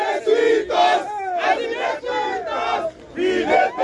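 A crowd of student protesters chanting and shouting together in short, loud phrases, with many voices close to the microphone.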